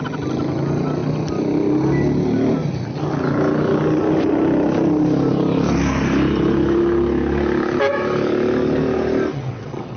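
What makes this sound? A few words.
motorcycle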